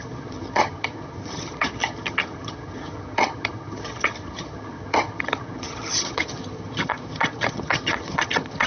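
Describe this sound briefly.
Gloved fingers tapping on a clear plastic cup.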